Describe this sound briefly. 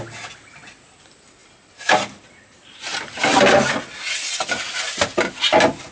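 Irregular knocks, scrapes and rustles from hands-on handling of objects, coming in short clusters with brief quiet gaps.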